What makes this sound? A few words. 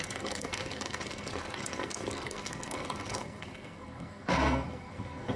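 pouring water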